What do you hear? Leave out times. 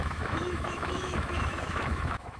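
Honda Hornet motorcycle riding, heard through a chest-mounted phone: engine rumble under heavy wind noise on the microphone.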